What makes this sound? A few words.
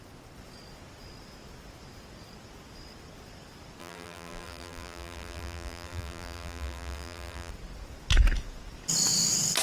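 sling bow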